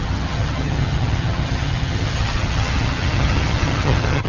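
Steady rain hiss with traffic on a wet road and a low engine rumble; the hiss grows brighter a few seconds in as a city bus passes close, its tyres swishing through the water on the asphalt.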